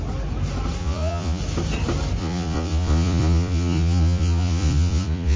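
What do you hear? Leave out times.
Hand scrubbing a rust remover over a steel motorcycle mudguard: a steady rubbing and scraping.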